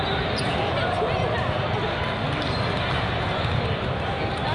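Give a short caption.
Steady din of a large hall full of volleyball play: balls being hit and bouncing on the courts, under a steady babble of voices from players and spectators.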